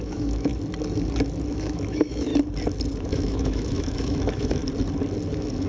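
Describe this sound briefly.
Wind buffeting and road rumble on a bicycle-mounted camera's microphone while riding a road bike, with a steady hum and scattered small clicks and rattles from the bike going over the road.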